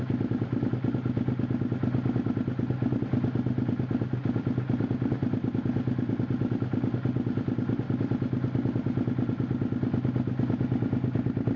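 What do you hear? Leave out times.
Suzuki SV650S's 645 cc 90-degree V-twin running at a steady idle through a Micron aftermarket slip-on silencer, with an even, unchanging note and no revving.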